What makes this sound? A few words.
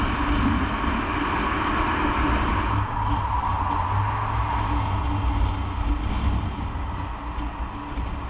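motorbike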